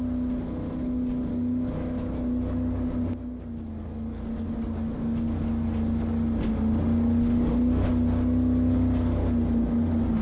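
Steady motor hum at one main pitch that dips and rises slightly, over a low rumble and rushing air, growing louder about four and a half seconds in.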